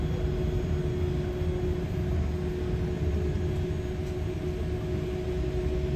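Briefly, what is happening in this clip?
Interior of a Mercedes-Benz O405N2 city bus while driving: the diesel engine's steady drone and low rumble, with a constant whine running through it.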